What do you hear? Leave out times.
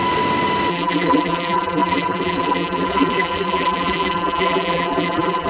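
UH-60 Black Hawk helicopter in flight, heard from inside the cabin: loud, steady rotor and twin-turbine din with a constant high whine.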